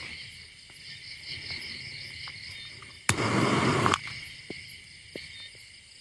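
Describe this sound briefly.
Crickets chirring in a steady, pulsing night chorus.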